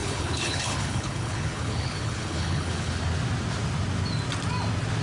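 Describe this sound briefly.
Steady low background hum of a busy street-market stall, with a few short clicks and clinks as bread and utensils are handled.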